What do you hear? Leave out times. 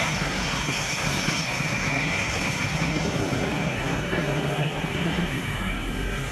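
Twin jet engines of a Blue Angels F/A-18 running at taxi power as the jet rolls past: a steady rush with a thin high whine that sags a little in pitch and comes back up.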